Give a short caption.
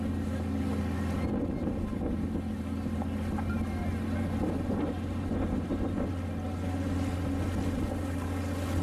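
Engine of a small passenger launch running steadily under way: a deep, even drone that holds its pitch throughout, with a hiss of water and wind over it.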